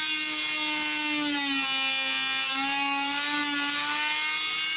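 Corded oscillating multi-tool with a flat blade running steadily while cutting into swollen particle-board cabinet trim: a high, even buzz that sags slightly in pitch a couple of times as the blade bites.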